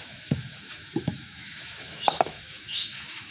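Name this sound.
plate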